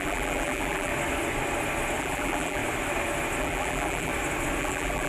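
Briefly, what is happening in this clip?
Cremation furnace's burner and combustion blower running steadily with a loud, even rushing noise.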